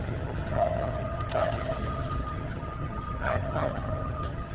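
A dog barking in short yips, about four times, over a steady low rumble of street traffic.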